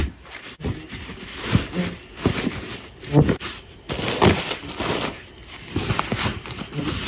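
Rustling and knocking of camping gear being packed into a backpack: fabric and nylon sacks rubbing and crinkling as items are pushed in, with two louder thumps about three and a half and four and a half seconds in.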